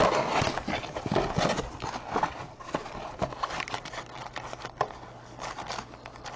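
A cardboard trading-card box being handled and opened with gloved hands: quick taps, knocks and scrapes against the cardboard, densest in the first two seconds, then sparser clicks and rustles as the flaps are pulled open.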